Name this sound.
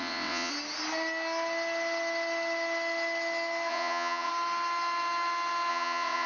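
spindle motor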